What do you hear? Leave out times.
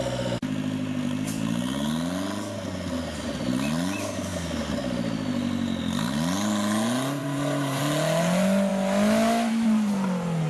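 Off-road 4x4's engine revving up and down again and again under load as it claws through deep mud.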